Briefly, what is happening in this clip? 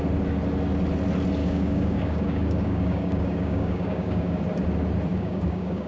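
Steady engine hum and road noise heard from inside the cabin of a moving passenger bus.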